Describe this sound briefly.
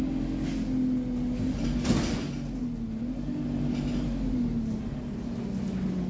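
Single-deck bus engine heard from inside the passenger saloon.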